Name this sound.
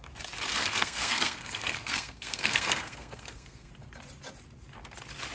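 plastic bag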